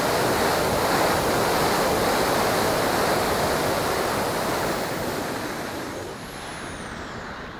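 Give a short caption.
Air rushing over the onboard camera of an RC model plane in flight.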